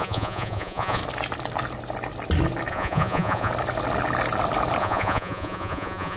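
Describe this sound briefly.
Watery goat stew bubbling at a steady boil in a large pot on high heat, being cooked down to thicken.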